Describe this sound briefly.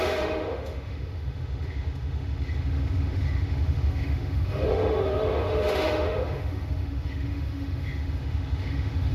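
Nathan K5LA five-chime horn on a GE Dash 8-32BWH locomotive sounding two long blasts and a short one, the opening of a grade-crossing signal.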